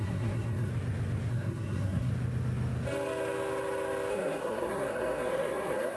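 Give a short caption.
Double-stack intermodal freight train rolling past with a steady low rumble of wheels on rail.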